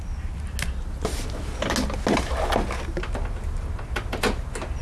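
Irregular clicks and knocks of the scooter's ignition key being worked in its lock, which sticks a little.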